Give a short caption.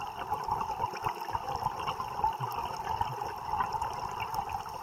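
Underwater sound of a scuba diver breathing through a regulator.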